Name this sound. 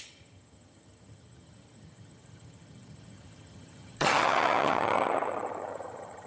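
pistol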